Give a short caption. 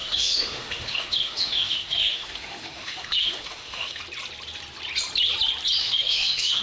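A large flock of budgerigars chattering.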